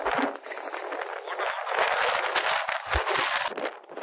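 Metal shopping cart loaded with grocery bags rolling over concrete and asphalt, its wheels and wire basket rattling in a dense, steady clatter.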